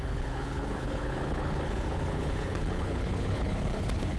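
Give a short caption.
Moto Morini V-twin motorcycle engine running on the move, its pitch rising and falling with throttle and gear changes.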